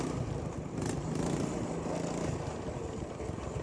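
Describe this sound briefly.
Megamoto 212 minibike's single-cylinder engine running under way, its pitch rising and falling again and again as the throttle is opened and eased off. Stretches of loud rushing noise come and go over it.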